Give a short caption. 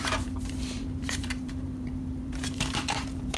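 Hands handling a Blu-ray steelbook: a paper insert and the plastic disc tray tapping and clicking.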